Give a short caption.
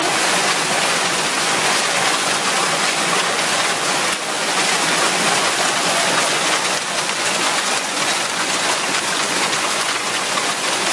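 Hailstorm of ping-pong-ball-sized hailstones with heavy rain, pelting parked cars, pavement and a wooden deck in a dense, steady hiss.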